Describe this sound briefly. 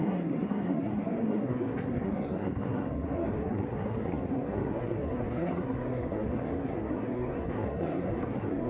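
Chiba New Town Railway 9000 series electric train heard from inside the car.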